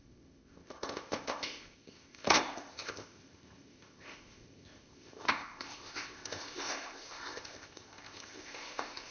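A long cardboard shipping box being opened by hand: cardboard scraping and packing rustling, with a sharp snap about two and a half seconds in and a smaller one about five and a half seconds in.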